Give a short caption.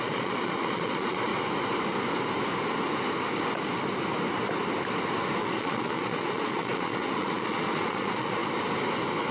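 Steady rushing of running water.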